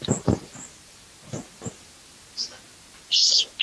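Chalk on a chalkboard: faint taps and short scratching strokes as numbers are written, with a quick run of strokes near the end.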